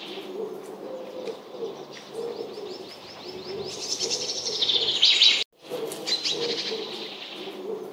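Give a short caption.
Bird calls: high chirps and a quickening trill over low, wavering clucking calls from hens.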